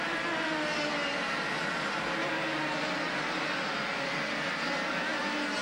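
Several two-stroke racing kart engines running at high revs as a pack of karts races past, a blend of engine notes rising and falling in pitch as they change speed through the corners.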